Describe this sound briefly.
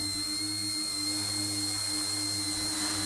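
Tricopter's electric motors spinning Graupner 9x5 three-blade props in flight: a steady whine that wavers slightly in pitch.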